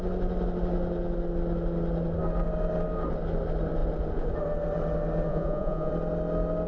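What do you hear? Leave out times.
Honda F20C 2.0-litre four-cylinder engine in a Mk2 Ford Escort race car, heard from inside the cabin, running hard at high revs on track.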